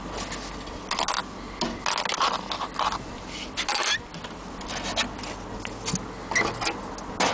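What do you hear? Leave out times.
Antique New Haven wall clock striking the hour.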